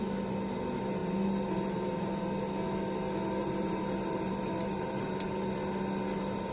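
Steady drone of an airliner's jet engines heard from inside the cabin while the plane taxis, with a constant low hum and a fainter higher whine.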